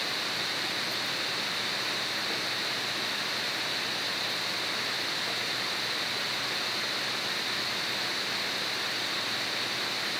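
Steady hiss of a recording's background noise, with a slightly brighter high band and no other sound in it.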